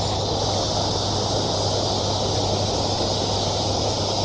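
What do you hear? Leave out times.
Steady outdoor background: an even, high insect chirring over a constant low rumble.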